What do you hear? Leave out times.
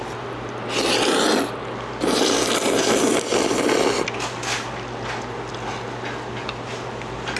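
Bibim-guksu noodles being eaten.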